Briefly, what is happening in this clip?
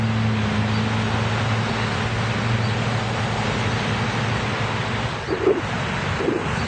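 Steady city street traffic: a continuous low drone of vehicle engines whose pitch shifts slowly as traffic idles and moves, with a few brief higher sounds in between.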